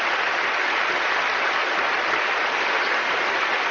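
Large audience applauding steadily in a hall.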